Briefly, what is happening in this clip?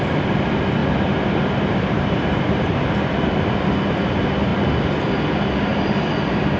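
Steady noise of E7 series Shinkansen trains at the platform, with a faint low equipment hum, as an E7 series train runs slowly in alongside the platform.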